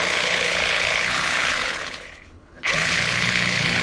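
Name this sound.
electric fillet knife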